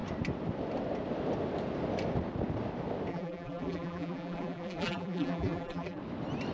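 Wind buffeting the microphone on a moving cruise boat, a steady low rumble mixed with the boat's running noise, with a few sharp clicks, the loudest about four and a half seconds in.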